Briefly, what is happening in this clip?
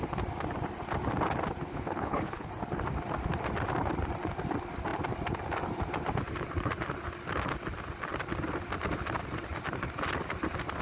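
Wind rushing and buffeting against the microphone of a moving vehicle, over the vehicle's steady road noise and a faint low hum.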